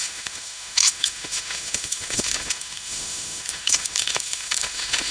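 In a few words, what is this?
welder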